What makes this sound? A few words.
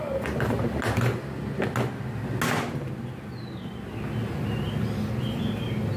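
plastic cabinet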